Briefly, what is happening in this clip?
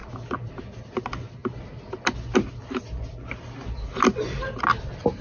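Screwdriver working screws out of an old shop vac's motor housing: irregular small metal clicks and taps, with a few sharper knocks.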